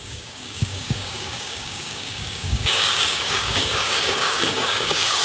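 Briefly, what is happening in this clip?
Boiled potatoes sizzling and hissing in hot melted jaggery in a pan as they are stirred.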